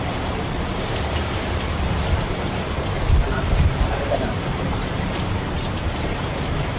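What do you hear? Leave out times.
Steady rain falling and pattering on the ground around a shelter.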